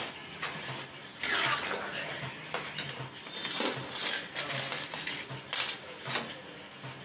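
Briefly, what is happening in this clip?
Fried gram-flour pakoras picked by hand from a steel plate and dropped into simmering kadhi in a steel kadai: irregular soft plops, with light clinks and rattles against the steel plate.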